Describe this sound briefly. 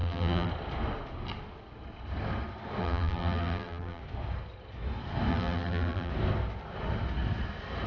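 A car running at low speed while it reverses slowly into a parking space, heard with outdoor street noise: an uneven rumble that swells and fades.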